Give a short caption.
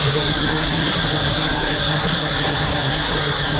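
Six brushless motors and 11x5.5 propellers of a HobbyKing 650X6 hexacopter in flight, heard up close from its onboard camera: a loud, steady hum of several tones over a rushing noise.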